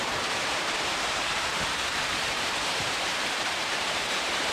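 Steady rush of a nearby waterfall, an even hiss of falling water, with one faint knock shortly before the end.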